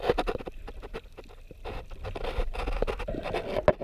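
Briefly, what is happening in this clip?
Water heard through a waterproof action-camera housing.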